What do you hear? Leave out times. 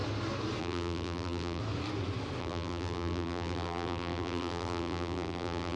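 A field of dirt late model race cars' V8 engines running hard around a dirt oval, a loud, steady drone with no let-up.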